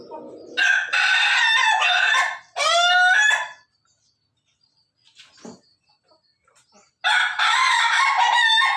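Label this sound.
rooster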